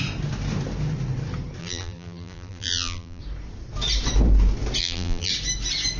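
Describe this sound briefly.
Caged parrots, sun conures and Alexandrine parakeets among them, screeching in short shrill calls over and over.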